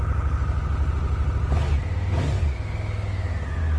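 Triumph Tiger 1200's three-cylinder engine idling just after a cold start. There are a couple of short clicks about two seconds in, then a thin whine that slowly falls in pitch.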